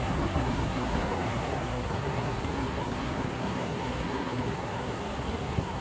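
Steady outdoor city noise: road traffic and distant elevated subway trains running, with a faint steady high tone throughout.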